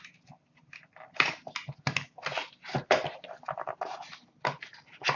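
A small white cardboard card box being opened and handled: a string of short, irregular scrapes and rustles as the lid comes up and fingers dig through the packaging inside.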